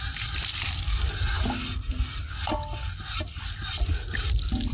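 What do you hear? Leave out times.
Dishes being washed by hand in water: light splashing, dripping and small knocks of metal pans and utensils.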